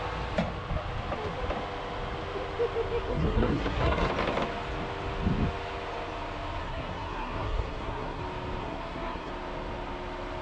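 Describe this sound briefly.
An off-road 4x4 crawling over rock.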